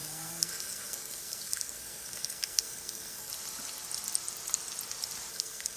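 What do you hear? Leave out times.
Sliced onions sizzling in hot oil in a nonstick pan, with a steady hiss.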